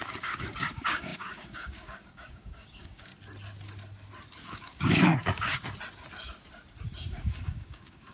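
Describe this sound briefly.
German Pinschers play-fighting, their dog noises coming in short loud bursts at irregular moments through the scuffle.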